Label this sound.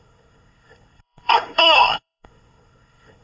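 gecko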